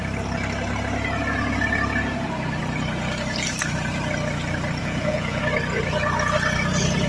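Mini tractor's engine running steadily as it pulls a rotary tiller (rotavator) through the soil. The engine note shifts about two seconds in and gets louder near the end.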